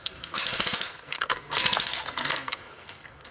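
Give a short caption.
Airsoft electric guns firing on full auto in rapid bursts.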